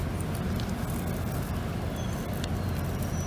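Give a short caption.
Steady low outdoor rumble.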